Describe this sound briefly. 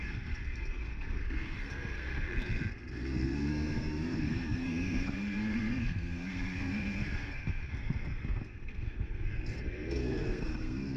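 Racing motorcycles on a motocross track, their engines revving up and falling back again and again as the riders work the throttle, with more than one bike heard at once.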